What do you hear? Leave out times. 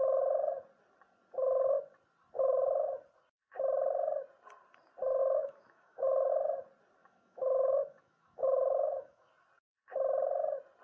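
Streptopelia doves cooing.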